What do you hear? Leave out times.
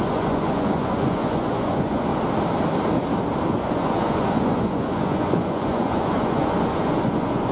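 Steady rushing of wind on the microphone over the wash of sea water, with a low rumble underneath and no breaks or distinct events.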